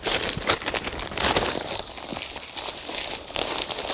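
Plastic bag of seed raising mix crinkling as it is handled and tipped, with the potting mix pouring into a plastic pot. The crinkling is continuous and irregular.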